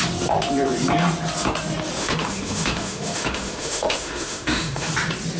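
Hands turning a fat-bike wheel with a freshly fitted tyre: irregular rubbing and light clicks of the tyre, rim and spokes being handled.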